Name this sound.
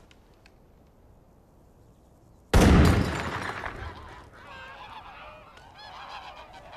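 gunshot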